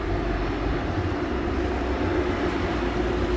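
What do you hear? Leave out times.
Jet engines of a Condor Airbus A330-900neo taxiing at idle: a steady rumble with a low, even hum.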